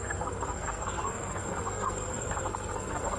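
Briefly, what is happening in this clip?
Outdoor wildlife ambience: a steady high-pitched insect drone.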